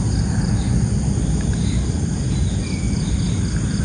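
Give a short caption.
Pre-dawn chorus of crickets and other insects trilling steadily.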